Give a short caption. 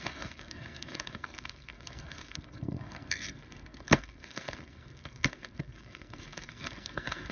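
A FedEx shipping package being handled and opened by hand: irregular crinkling and tearing of the packaging, with scattered sharp crackles and clicks.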